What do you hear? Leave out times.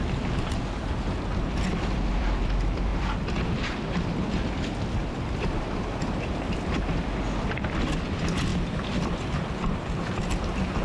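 Fast river water rushing and wind rumbling on the camera microphone, with scattered knocks and scrapes as a loaded belly boat is dragged over gravel and pushed out into the current.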